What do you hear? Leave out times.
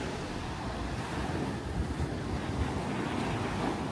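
Big ocean waves breaking and washing up a sandy beach.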